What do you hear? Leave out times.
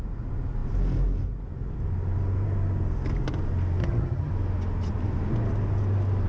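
Porsche 718 Cayman's engine heard from inside the cabin, driven hard around a wet track, with several brief dips in level along the way.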